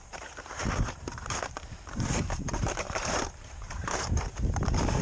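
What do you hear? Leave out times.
Footsteps on packed snow in a steady walking rhythm, with wind buffeting the microphone.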